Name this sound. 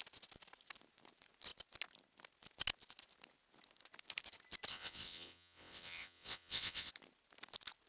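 handling noise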